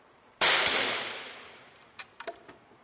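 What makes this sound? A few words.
nail gun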